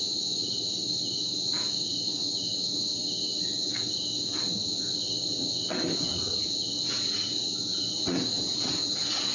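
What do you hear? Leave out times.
Insects chirping steadily.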